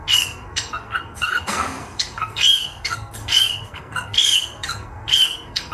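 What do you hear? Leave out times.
Cockatiel calls.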